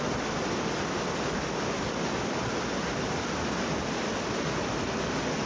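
River rapids rushing steadily over rocks, an even unbroken rush of water.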